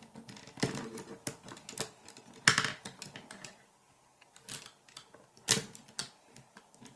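K'nex plastic rods and connectors clicking and rattling as they are handled and snapped together. The clicks come at irregular intervals, with two louder snaps about two and a half and five and a half seconds in.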